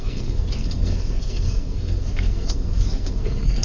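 A person biting into and chewing a carne asada taco in corn tortillas, faint scattered wet mouth clicks over a low steady hum inside a car.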